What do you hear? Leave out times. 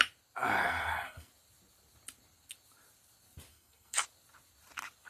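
Sharp wet clicks and slurps of a man sucking cooked snails out of their shells and eating them.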